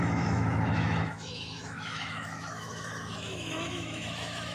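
Tractor-driven wheat thresher running with a steady drone. It is louder for about the first second and then continues more quietly.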